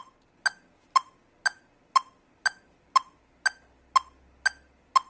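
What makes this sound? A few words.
metronome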